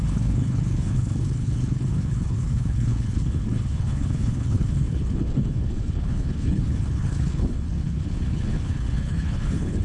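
Motorcycle engines running in dense, slow-moving traffic, heard from a moving motorcycle, with a steady low wind rumble on the microphone.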